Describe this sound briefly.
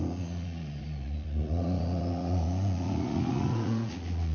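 Lifted pickup truck's engine accelerating toward and past the listener.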